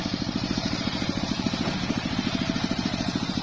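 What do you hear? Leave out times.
Engine of a homemade circular sawmill running steadily, driving the saw blade.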